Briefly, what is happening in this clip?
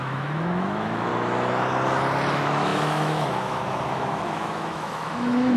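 Cars passing one after another along a road, their engines accelerating. The revs climb in several passes.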